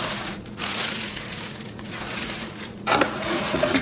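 Crinkling and rustling of paper and clear plastic packaging being handled.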